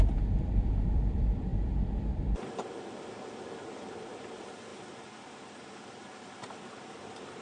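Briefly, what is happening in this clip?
A car running, heard from inside its cabin, with faint scattered ticks.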